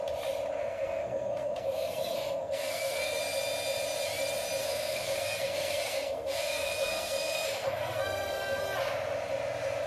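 Small electric motors of a radio-controlled wheel loader whining in several separate runs as the bucket is raised. Each whine rises in pitch, then holds steady before cutting off. A steady hum runs underneath.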